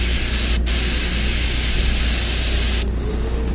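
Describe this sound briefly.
Airbrush hissing as it sprays paint in a string of short strokes.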